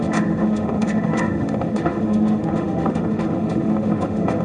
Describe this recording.
In an underground mine, a very big fan (diameter 3 meters) naturally turning with air.